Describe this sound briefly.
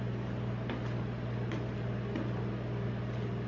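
Steady hum of a rolled-ice-cream cold-plate machine's refrigeration unit.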